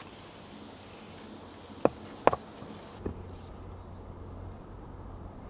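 A wooden stick knocking twice on lumps of charcoal on a wooden stump, crushing them, about one and a half seconds in, with a fainter third knock a moment later. A steady high-pitched whine runs underneath and cuts off about halfway through, leaving a low hum.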